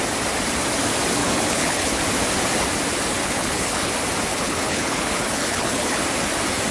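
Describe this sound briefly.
Iguazu Falls: many large waterfalls plunging into a rocky gorge, a loud, steady rush of falling water that does not change.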